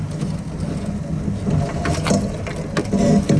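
Wire rigging (shrouds and stays) clinking and rattling in short sharp knocks as it is handled and untangled, over a steady low rumble.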